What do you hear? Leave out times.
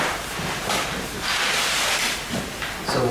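Paper rustling and short dry clicks as the pages of a small paperback are leafed through by hand.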